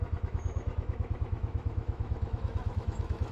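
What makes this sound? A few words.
motorcycle engine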